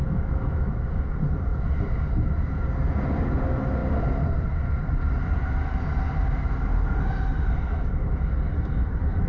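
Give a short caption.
E231-series electric commuter train running at speed, heard inside the upper deck of its bilevel Green car: a steady rumble of wheels on rail, with faint humming tones that shift in pitch a few times.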